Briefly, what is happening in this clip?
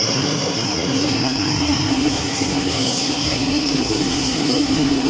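Lathe running steadily, turning a five-start worm in mesh with its worm gear in a trial run.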